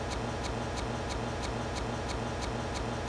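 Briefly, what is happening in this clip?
Steady ticking, quick and evenly spaced, at an unchanging level throughout.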